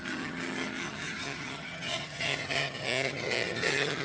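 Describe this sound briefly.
Loud-exhaust car engines running together.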